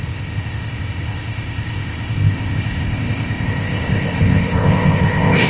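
Diesel locomotive hauling a passenger train, approaching on a curve: its low rumble grows steadily louder. Near the end a sudden high hiss of wheels on rail, with a faint squeal, sets in as the locomotive comes close.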